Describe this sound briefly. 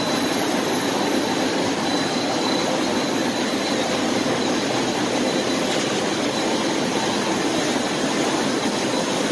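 Tifmak Zeus 148 web-fed industrial machine running at speed, its rollers and moving web giving a loud, steady, even mechanical rush with a faint high whine.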